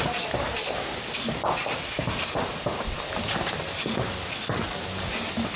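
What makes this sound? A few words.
air spray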